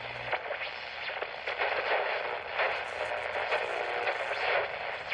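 Radio static: a steady, thin hiss with crackles all through it, fading out near the end.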